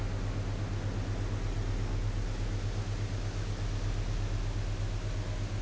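Steady low drone of a river cruise ship's engines and machinery with a constant hiss over it, unchanging throughout.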